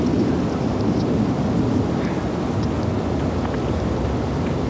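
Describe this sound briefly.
Steady low wind noise on the microphone outdoors.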